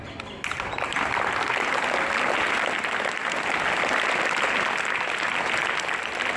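Crowd applauding: a burst of many people clapping breaks out about half a second in and keeps going steadily.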